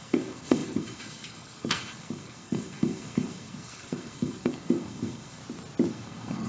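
Dry-erase marker writing on a whiteboard: a quick, irregular run of short marker strokes and squeaks as letters are written, with one sharper tap about one and a half seconds in.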